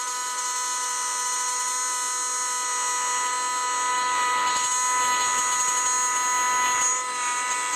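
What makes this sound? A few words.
trim router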